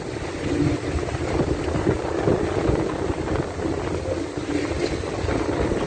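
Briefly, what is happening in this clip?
Wind buffeting the phone's microphone in uneven gusts, a rough low rumble over the wash of a choppy sea.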